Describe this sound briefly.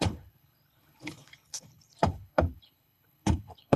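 Hand knocks and taps on the wall of a custom car-audio enclosure as its plastic trim frame is pressed into place: about seven dull knocks, irregularly spaced.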